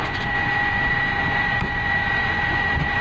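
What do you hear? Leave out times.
Rear-loading garbage truck (Peterbilt 320 with Heil 5000 body) running at the curb, with scattered clanks and knocks as carts are emptied into the hopper.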